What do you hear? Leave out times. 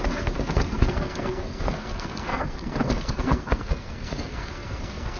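Mountain bike being ridden down a dirt trail: a steady rushing rumble with frequent rattles and knocks as the bike goes over bumps.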